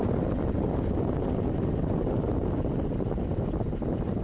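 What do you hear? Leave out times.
Wind rushing over the microphone together with the engine and road noise of a Honda motorcycle with sidecar riding at highway speed.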